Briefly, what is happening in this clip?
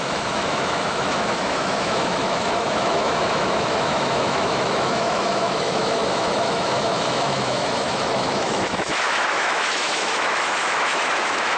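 Loud rush of tornado wind buffeting the chase vehicle.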